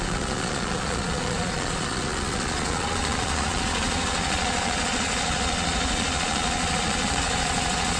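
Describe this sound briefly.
Large diesel generator set with a Dawson-Keith alternator running steadily at constant speed, with a steady hum over the engine's rumble.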